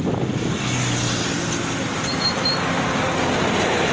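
Steady rush of wind and road noise from a Honda CB Shine motorcycle travelling along a highway, with a low engine hum underneath. A lorry passes close alongside near the end.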